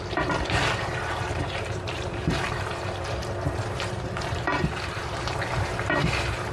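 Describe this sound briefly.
Pasta in a creamy sauce being stirred and tossed in a non-stick frying pan with a wooden spatula and wooden spoon: a steady low sizzle of the simmering sauce, with a few sharp knocks of the wooden utensils against the pan.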